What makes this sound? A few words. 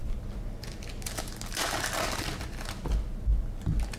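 card pack wrapper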